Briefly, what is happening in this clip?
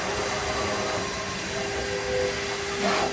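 Five-axis CNC luggage-trimming machine running: a steady motor hum that drops out and comes back several times, with short rising-and-falling whines as the axes move and scattered sharp clanks.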